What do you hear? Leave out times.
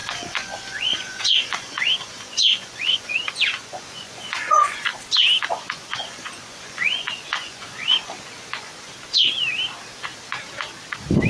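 Twenty-day-old peachicks peeping: many short, high chirps that glide up and down, mixed with sharp clicks of beaks pecking at a plastic feed tray.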